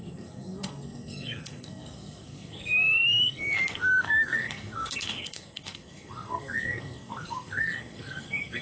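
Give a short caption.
White-rumped shama calling in short bursts of swooping whistled notes, a handful of phrases with pauses between, with a few sharp clicks among them. The uploader presents it as a female's breeding call to a male.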